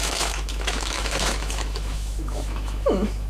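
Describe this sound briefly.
Crinkling and crackling as honey biscuits are bitten and handled in their plastic bag.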